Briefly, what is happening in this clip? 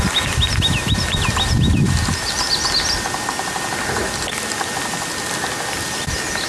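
Small birds chirping in quick repeated series over a faint steady tone.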